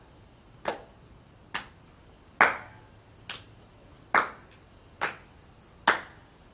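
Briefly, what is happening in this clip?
Small hand cymbals struck in a rhythm to keep time for dance, each stroke ringing briefly.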